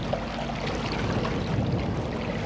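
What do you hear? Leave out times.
Steady rushing water around a boat drifting in a tidal current, with a faint low hum underneath and a few light clicks of the net being handled.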